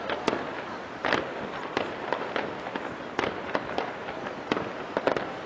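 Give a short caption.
Fireworks going off.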